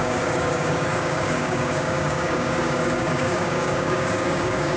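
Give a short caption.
Spray-painting equipment running in a paint booth: a steady hiss of air under a hum of several steady tones, unbroken throughout.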